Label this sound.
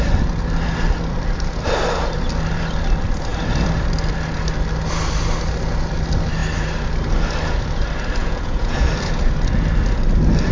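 road noise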